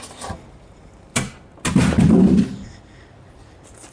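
Monitor packaging being handled inside a cardboard box with foam inserts: a sharp click, then a louder thud with rubbing that lasts about a second, as parts are moved in the packing.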